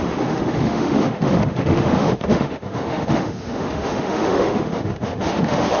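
Strong wind gusting and buffeting the microphone, a rough roar that swells and dips irregularly.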